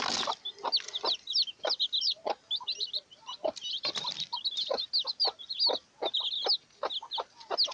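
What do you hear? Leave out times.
A brood of young chicks peeping without pause in short, high, rapid cheeps, with a mother hen clucking low among them.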